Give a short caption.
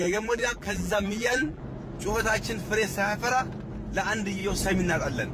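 A person talking in several phrases over the steady low hum of a car driving.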